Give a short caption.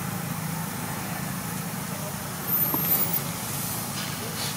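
Outdoor ambience: a steady low rumble.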